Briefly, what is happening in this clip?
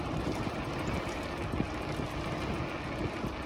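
E-bike riding along a paved street: steady road and wind rush with a faint steady hum, broken by a few brief clicks.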